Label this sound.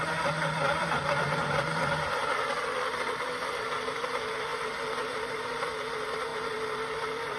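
blender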